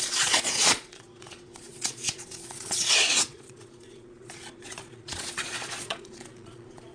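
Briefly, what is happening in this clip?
Thin white cardboard box being torn open by hand in several ripping pulls.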